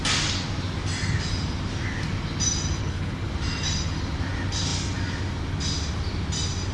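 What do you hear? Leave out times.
Steady low rumble of street traffic.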